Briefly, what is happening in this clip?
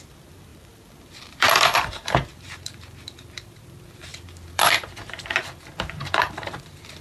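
Brass rifle cartridge cases clinking as they are handled and dropped into plastic sorting bins, with a few light clatters.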